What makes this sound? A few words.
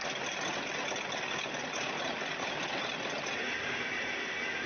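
military vehicles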